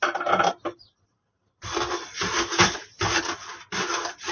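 Granulated sugar poured into a plastic blender jar of falsa berries: a grainy hiss in a short burst, then a longer run of uneven bursts from about two seconds in.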